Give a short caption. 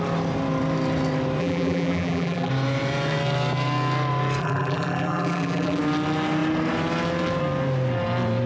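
1999 Mazda Miata Spec Miata race car's 1.8-litre four-cylinder engine heard from inside the stripped, caged cabin, running hard at racing speed.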